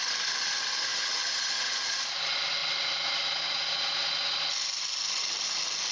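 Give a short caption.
Homemade wood lathe turning a wooden spindle while a hand-held turning chisel cuts it: a continuous hissing scrape of the tool on the spinning wood over a low motor hum, swelling and easing as the cut changes.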